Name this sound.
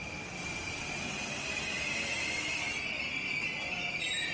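train wheels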